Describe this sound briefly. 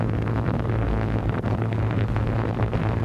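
DJI F550 hexacopter's motors and propellers running in steady flight: a steady low hum with wind rushing over the microphone.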